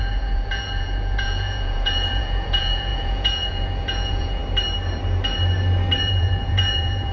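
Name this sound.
train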